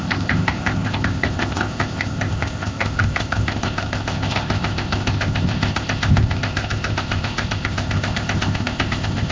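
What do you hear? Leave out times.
Single-cylinder diesel engine of a Kubota two-wheel walking tractor idling with a steady, rapid knocking beat.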